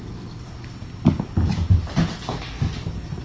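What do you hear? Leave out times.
Kittens' paws thudding on the floor as they scamper and pounce after a wand toy.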